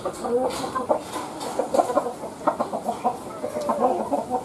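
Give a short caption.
Chickens clucking: many short, overlapping calls at an uneven pace, with scattered sharp clicks among them.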